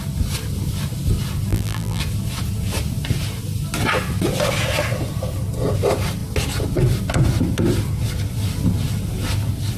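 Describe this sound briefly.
A spatula pressing and scraping a thick mash of sweet potato halua around a nonstick frying pan, in irregular strokes with light knocks against the pan.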